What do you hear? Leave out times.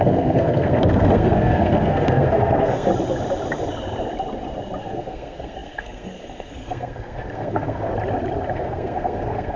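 Scuba divers' breathing heard underwater.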